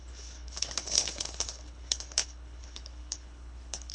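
A crinkly cheese curl bag handled and turned over in the hands: a run of crackles and rustles about a second in, then a few single crackles.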